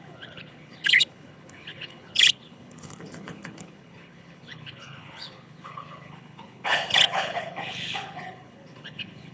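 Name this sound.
budgerigar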